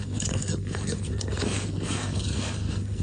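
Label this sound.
cat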